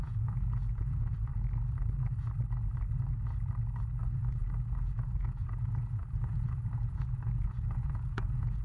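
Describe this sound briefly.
Steady low wind rumble buffeting the microphone of a camera carried on a moving bicycle, with scattered sharp clicks and rattles here and there.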